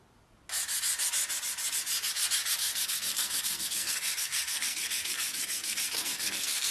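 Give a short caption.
Sandpaper rubbed by hand over the curved wooden top of a vegetable grater in fast back-and-forth strokes.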